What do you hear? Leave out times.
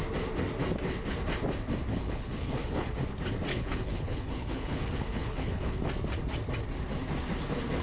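Steady low rumble of wind and a small boat at sea, with a fast, even clicking running through it.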